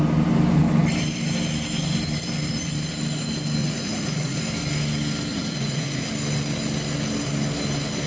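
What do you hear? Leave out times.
CrossCountry Class 170 Turbostar diesel multiple unit passing, its engines running steadily under a high-pitched wheel squeal.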